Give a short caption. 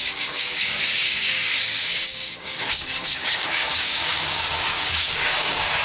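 Compressed-air blow gun hissing steadily as it blows dirt and debris off the fuel pump flange and tank opening.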